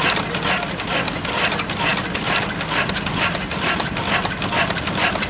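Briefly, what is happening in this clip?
1908 Austral 5.5 hp stationary oil engine running steadily. It gives a fast, even clatter of beats over a low drone.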